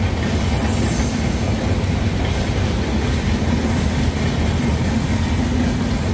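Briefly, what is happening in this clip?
Diesel-electric locomotive passing close by.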